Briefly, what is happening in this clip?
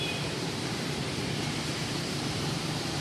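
Street traffic, mostly motorbikes with some cars, passing on a wet road in a steady stream.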